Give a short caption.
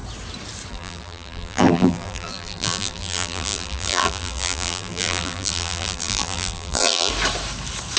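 A wooden spatula scraping and knocking against a large metal bowl while a thick mixture is stirred, in a string of separate scrapes and clacks.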